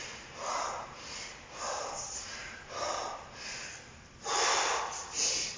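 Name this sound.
breathing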